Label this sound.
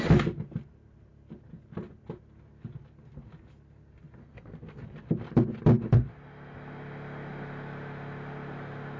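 power drill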